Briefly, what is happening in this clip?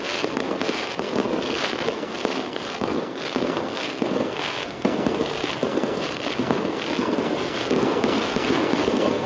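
Aerial fireworks display.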